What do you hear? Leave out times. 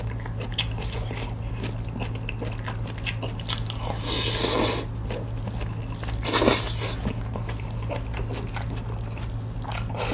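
Close-miked chewing and biting of food.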